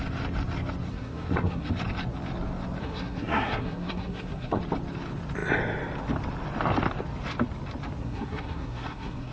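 Paper towel wiping and rubbing over the metal gasket surface of a GY6 scooter engine's crankcase: a few short swishes with light clicks and knocks from handling. A low steady hum runs underneath.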